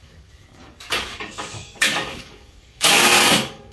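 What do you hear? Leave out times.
Cordless power drill spinning in short runs, driving out the fasteners that hold a furnace blower motor in its sheet-metal housing.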